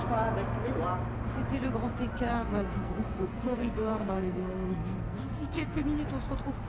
Radio Primitive est une structure socio-culturelle à vocation radiophonique né en 1981 (auparavant, elle émettait illégalement sous le nom de "Radio Manivesle"). C’est une radio qui se fait l’écho quotidiennement de la vie sociale et culturelle locale (et régionale) dont elle relaie les informations.
Reims, France, 4 July 2017, 12:00